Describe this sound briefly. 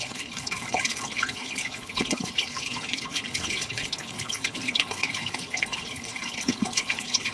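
Small ceramic garden fountain running: water welling over its top and splashing into its glazed basin, a steady trickle flecked with many small drips.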